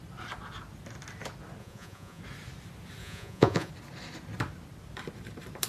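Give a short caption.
Cardboard Apple Pencil box being handled and opened: the inner box slides out of its sleeve with soft scraping, and a scatter of sharp taps and knocks comes as the pieces are set down on the desk.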